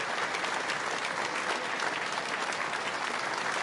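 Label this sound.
applause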